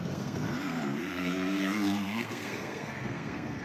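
Enduro dirt bike engine revving: the note dips, climbs and holds steady for about a second, then falls away.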